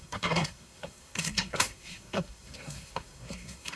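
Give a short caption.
Hands handling carded diecast toy cars in plastic blister packaging: irregular light clicks, taps and rustles.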